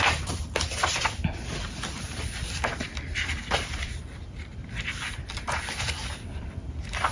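Pages of a paper composition notebook being leafed through by hand: faint, brief rustles and flicks of paper, a few of them scattered over the stretch.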